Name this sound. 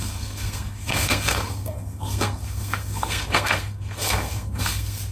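paper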